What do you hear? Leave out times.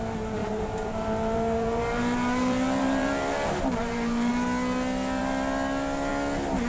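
Ferrari F430 GT race car's V8 engine heard from inside the cockpit under hard acceleration, its pitch climbing through the gears and dropping sharply at each of several quick upshifts.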